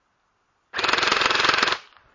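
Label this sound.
airsoft gun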